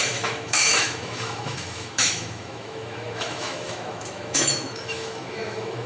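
A metal frying spoon clinking against a steel plate and the kadai as fried puris are lifted out and set down: four sharp, short clinks spread over several seconds.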